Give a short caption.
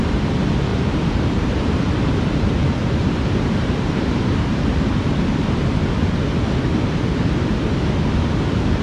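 River rapids: white water spilling over a low rocky ledge and churning downstream, a steady, even rush of water with no letup.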